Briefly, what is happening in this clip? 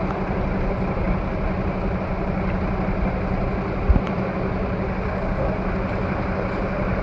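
A vehicle engine idling steadily, with a constant low hum, and a couple of brief knocks.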